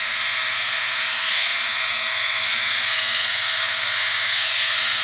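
Sound decoder of a Trix model Ce 6/8 II 'Crocodile' electric locomotive playing a steady hissing running sound through its small speaker as the model moves slowly. A fainter tone rises about one and a half seconds in, holds, and falls back near the end.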